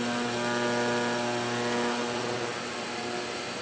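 Ultrasonic cleaner running with RC transmission parts in its bath: a steady electric buzz with a hiss of the agitated liquid. The buzz is strongest in the first half and its upper tones thin out about two seconds in.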